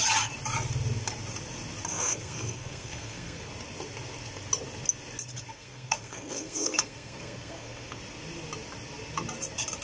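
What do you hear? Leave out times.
Pakoras sizzling steadily in hot oil in a kadhai, with a metal spatula scraping and clinking against the pan now and then as they are lifted out.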